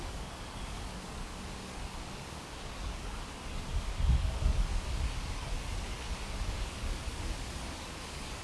Бригантина, вулиця Вячеслава Чорновола, Вінниця, Вінницька область, Україна - Alley12,7sound7thesoundofthepeninsula
Ukraine / Vinnytsia / project Alley 12,7 / sound #7 / the sound of the peninsula
27 June 2020